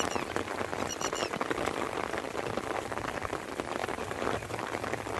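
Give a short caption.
Light rain falling in a steady patter, with short high chirps coming several times.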